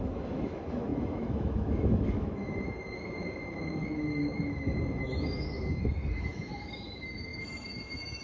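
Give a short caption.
Glasgow Subway train running into the station and braking, its wheels squealing in a high, steady tone over a low rumble.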